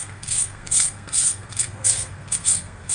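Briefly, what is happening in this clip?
Hand shredder grating a carrot.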